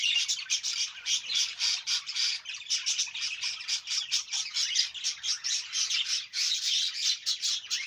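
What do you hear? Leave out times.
A flock of budgerigars and cockatiels in an aviary chattering, warbling and chirping without pause.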